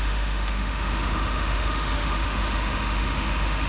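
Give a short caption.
Truck engines running steadily while a Ford F-250 pickup is driven slowly up the steel ramps of a car-carrier trailer, with a few faint clicks.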